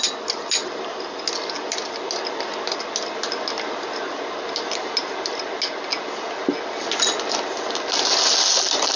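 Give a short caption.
A wooden spoon scrapes and knocks against glass mixing bowls as a corn and cheese mix is transferred.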